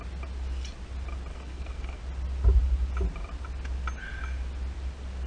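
Low, steady rumble of a boat's motor running slowly in gear while the boat maneuvers, with one knock about two and a half seconds in.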